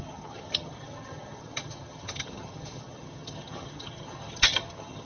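A cricket trilling steadily in the background, with a few scattered sharp clicks; the loudest is a quick double click near the end.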